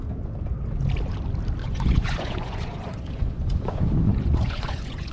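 Water splashing as a fluke thrashes while being scooped into a landing net, loudest from about two to five seconds in. Scattered small clicks and knocks sound over a constant low rumble of wind on the microphone.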